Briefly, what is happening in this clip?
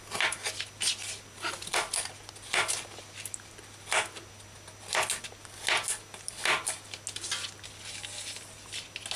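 Kitchen knife chopping hard coconut meat into small dice on a plastic cutting board.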